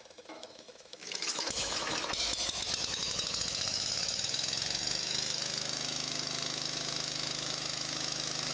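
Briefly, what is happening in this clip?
Briggs and Stratton Model 23 single-cylinder gasoline engine on a belt-driven Hamco generator, pull-started.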